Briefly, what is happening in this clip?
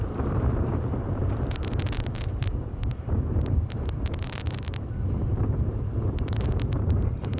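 Wind buffeting the microphone with a steady, fluctuating low rumble.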